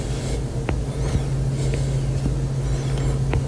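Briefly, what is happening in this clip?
A stylus tapping and sliding on a tablet's glass screen while lines are drawn: faint, scattered light ticks and a few soft scratchy strokes, over a low steady hum.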